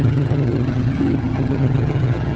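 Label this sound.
ATV engine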